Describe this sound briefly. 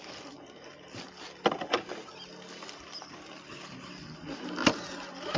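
Small electric motor and gearbox of an RC scale crawler whirring faintly at low speed, with a few sharp knocks as the truck's tyres and chassis hit the rocks.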